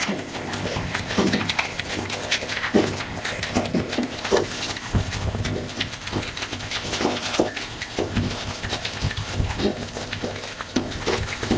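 Hail and rain pelting a wooden deck and porch, a dense, continuous patter of many small impacts.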